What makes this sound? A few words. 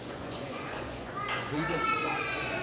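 table tennis ball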